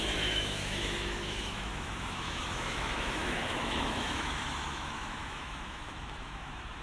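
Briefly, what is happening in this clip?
Road traffic passing on a wet street in the rain, tyres hissing on the wet surface as each vehicle swells up and fades away, over a steady low rumble.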